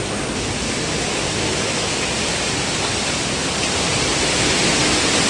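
Steady hiss of a storm, growing slightly louder near the end.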